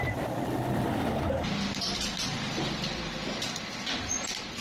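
Light clicks and taps of the smartphone's plastic frame and parts being handled and pried apart, a few sharp ticks in the second half, over a low steady rumble.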